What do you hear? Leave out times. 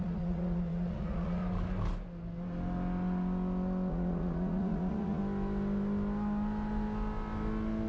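Toyota MR2 race car's engine heard from the onboard camera, running hard at full throttle.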